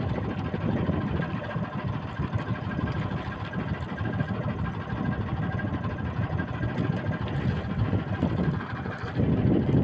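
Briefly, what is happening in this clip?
A small fishing boat's engine idling steadily, a continuous low rumble with a faint steady whine above it.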